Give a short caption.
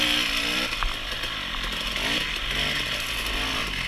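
Dirt bike engine revving as it is ridden off-road, its pitch climbing and dropping over and over with the throttle.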